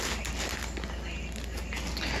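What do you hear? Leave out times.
Plastic packaging crinkling and rustling as items are handled inside a sequined bag, with many small clicks and rubs throughout.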